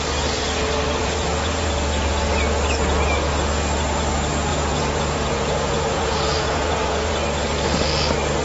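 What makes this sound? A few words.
lion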